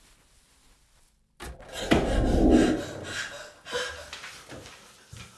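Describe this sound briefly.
Horror film sound.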